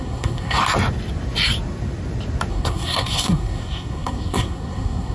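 Pages of a glossy album photo book being turned by hand: a few faint paper swishes and light taps.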